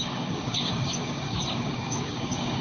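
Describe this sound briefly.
Birds calling at sunrise.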